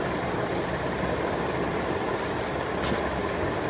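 Steady background rumble and hiss with no clear single source, and a brief soft rustle about three seconds in.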